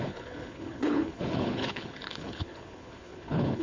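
Clear plastic wrapping rustling and crinkling as it is pulled off and handled against a TV. A sharper bump about a second in is the loudest moment, and a duller bump comes near the end.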